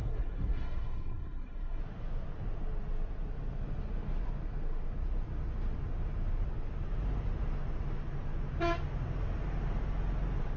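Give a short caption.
Ashok Leyland AC sleeper bus driving at speed, heard from the driver's cabin: a steady engine drone with road noise.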